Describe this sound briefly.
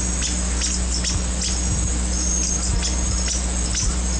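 A steady high-pitched insect trill, cricket- or cicada-like, runs throughout.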